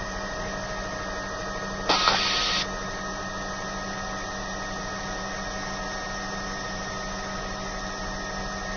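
Steady hum of a Bell 505 helicopter's Safran Arrius turboshaft engine and rotors in flight, heard inside the cockpit. About two seconds in comes a short burst of hiss.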